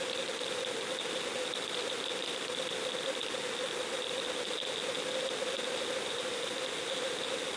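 Underwater audio heard through a camera's waterproof housing: a steady hiss and a low hum, with a constant crackle of small sharp clicks.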